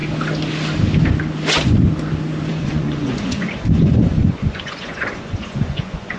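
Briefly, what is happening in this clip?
Boat trolling motor humming steadily in two spells.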